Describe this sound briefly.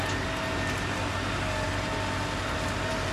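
Tractor engine running at a steady speed under way, heard from on board, with a steady whine above the low engine drone and no change in revs.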